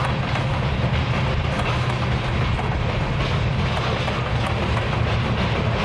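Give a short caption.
Freight train rolling past: a steady low rumble of wheels on rails, with faint scattered clicks.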